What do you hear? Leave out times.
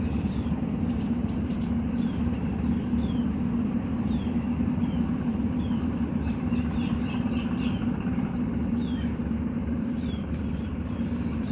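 Birds calling throughout with many short, high, falling chirps and now and then a quick trill, over a steady low hum that is the loudest part of the sound.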